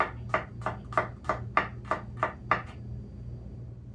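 Kitchen knife slicing garlic cloves thinly on a wooden cutting board: about nine quick, even knife strokes, about three a second, then stopping.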